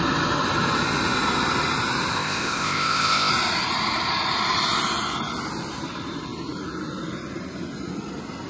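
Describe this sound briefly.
Model jet turbine running at idle: a steady high whine over a rushing exhaust, swelling and easing a few times.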